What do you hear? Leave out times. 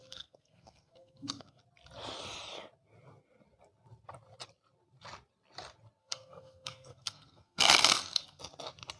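Close-miked eating by hand: soft squelching as rice and dal are kneaded on the plate, and steady chewing with many small crunchy clicks.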